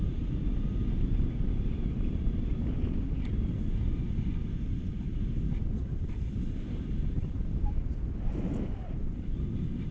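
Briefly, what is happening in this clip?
Wind buffeting a camera microphone during a paraglider flight: a steady, loud, low rumble of rushing air.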